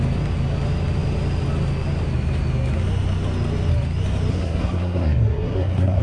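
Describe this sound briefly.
A vehicle engine running on the move.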